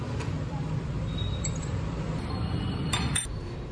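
Steel spanners clinking against the front axle nuts of a moped's spoked wheel: a few light metallic clicks, then a bright, short run of clinks a little after three seconds in, over a steady low hum.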